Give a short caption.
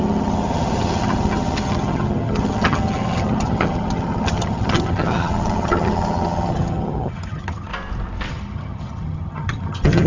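An engine running steadily.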